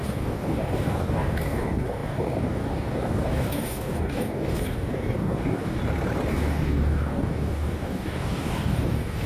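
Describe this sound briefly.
Motorcycle engine running while riding in traffic, its pitch rising and falling with the throttle and gear changes.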